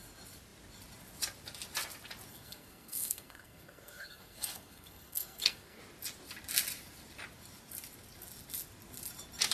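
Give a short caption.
A ceramic mug handled and turned while an adhesive stencil mask is pressed and rubbed onto it: irregular rubbing and light taps and clinks of the mug.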